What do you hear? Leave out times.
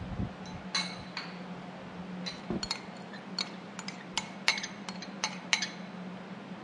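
A metal spoon clinking and scraping against a ceramic bowl while mixing food, in irregular light clinks.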